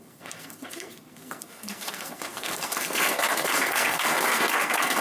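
Audience applauding: scattered claps at first, growing into dense clapping from about two seconds in.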